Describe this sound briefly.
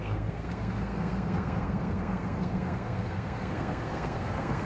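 A vehicle engine idling, a steady low hum that stays even throughout.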